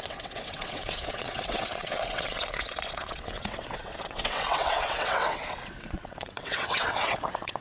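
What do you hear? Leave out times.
A metal spoon stirring and scraping through sweet potatoes in groundnut sauce in a metal saucepan.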